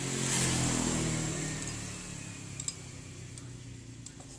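A passing motor vehicle's engine, swelling to its loudest about a second in and then slowly fading away.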